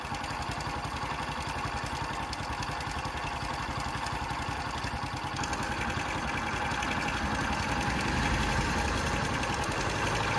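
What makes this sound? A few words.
vehicle engine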